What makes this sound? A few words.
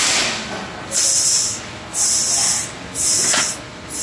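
plastering trowel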